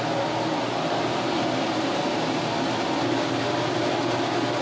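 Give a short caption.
Diced onions frying in a pan over a gas burner.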